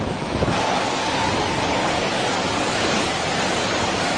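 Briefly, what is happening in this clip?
Cyclone gale blowing steadily.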